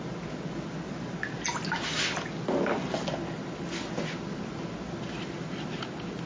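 A few faint, short wet squishes and light clicks about one and a half to three seconds in, from a paintbrush being worked in wet paint.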